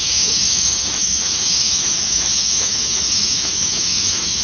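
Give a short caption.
Gravity-feed spray gun spraying clear coat: a steady, continuous hiss of compressed air and atomised lacquer.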